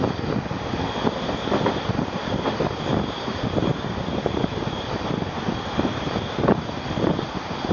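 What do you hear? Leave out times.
Passenger train running along the line, heard from an open carriage window: wheels rumbling on the rails with wind noise.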